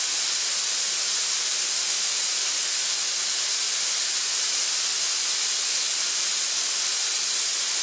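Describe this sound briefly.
Atlas Copco ZR200 two-stage oil-free rotary screw air compressor running loaded at about 7 bar, a steady, unbroken high hiss.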